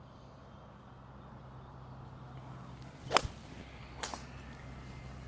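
Six-iron striking a golf ball off the turf on a full swing: one sharp crack a little past halfway, followed about a second later by a fainter click, over a steady low hum.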